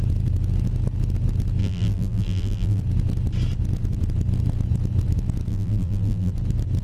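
Light aircraft's piston engine and propeller at full throttle on the takeoff roll: a loud, steady drone heard from inside the cockpit.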